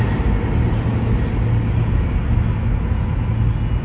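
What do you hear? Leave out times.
New York City subway train running in the station: a steady rumble and low hum.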